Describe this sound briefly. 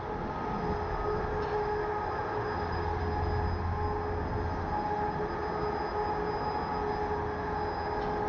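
Slingshot ride machinery running.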